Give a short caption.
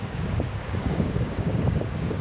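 Wind buffeting the microphone over the steady wash of surf on a sandy beach, with a gusty low rumble.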